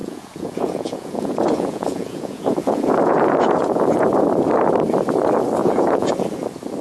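Wind buffeting the microphone, a rough rumbling noise that swells and is loudest through the middle of the stretch.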